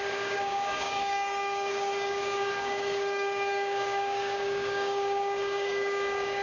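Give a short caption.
Four spindles of a four-head CNC wood router running together while carving relief into a wooden board: a steady high whine made of one strong tone and its overtones, over the hiss of the bits cutting the wood.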